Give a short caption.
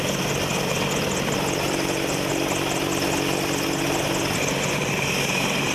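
AH-64 Apache attack helicopter running on the ground: steady noise from its twin turboshaft engines and turning rotors.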